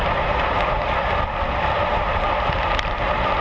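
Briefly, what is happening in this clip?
Steady rush of wind over the microphone, mixed with tyre noise on asphalt, from a camera moving with a road bicycle at racing speed.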